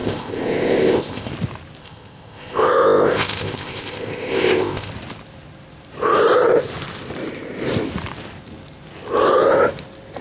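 A woman breathing hard with the effort of a prone back-extension exercise: three loud breaths about three seconds apart, with fainter breaths between.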